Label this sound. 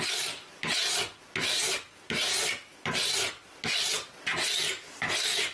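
hand tool on wood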